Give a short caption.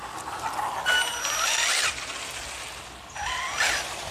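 HPI Baja 5B Flux 1/5-scale electric buggy driving slowly on asphalt.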